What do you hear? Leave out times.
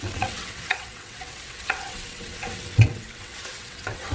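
Wooden spatula stir-frying boiled elbow macaroni in a non-stick pot: a steady frying sizzle with frequent light clicks and knocks of the spatula against the pan and pasta.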